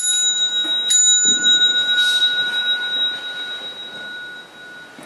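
Small temple bell struck twice, about a second apart, each strike leaving a high, clear ring that fades slowly over several seconds.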